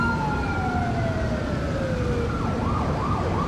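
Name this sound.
siren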